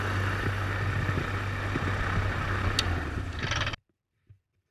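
Gyroplane's engine idling with a steady low throb. A short click comes near three seconds in, and the sound cuts off suddenly about four seconds in.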